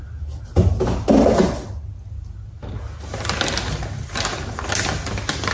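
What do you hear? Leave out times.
Cardboard shipping box knocked and set down with two thumps.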